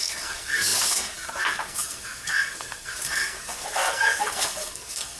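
Chickens clucking, short calls about once a second, over the rustle of a hand working grated cheese and polvilho (tapioca starch) in a metal bowl.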